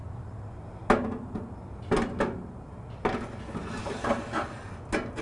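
A cast iron grate loaded with steaks being slid into the steel rails of an Otto Wilde O.F.B. overhead grill: a series of sharp metal clanks and knocks, with a brief hiss about three and a half seconds in.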